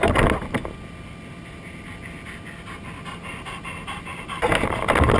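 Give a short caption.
Knocks and rattles from a Traxxas RC truck's body and chassis, heard through the camera housing mounted on it.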